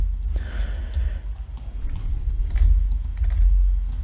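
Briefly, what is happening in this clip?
Scattered computer mouse clicks, scroll-wheel ticks and keyboard key presses while working in a 3D program, over a low steady hum.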